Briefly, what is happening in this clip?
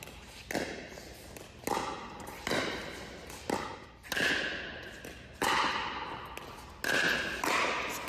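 Pickleball rally.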